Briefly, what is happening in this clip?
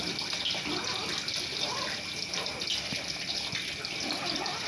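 A steady rushing hiss, like running water, with a few sharp clicks and some soft rustling as a person climbs out of a nylon dome tent.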